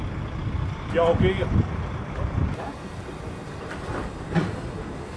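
Articulated lorry's diesel engine rumbling low as the lorry drives slowly past.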